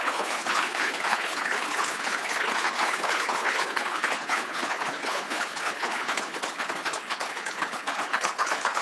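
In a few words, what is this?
applause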